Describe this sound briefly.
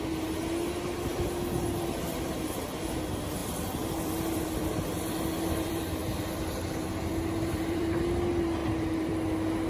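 Sumitomo SH300 hydraulic excavator working as it digs soil.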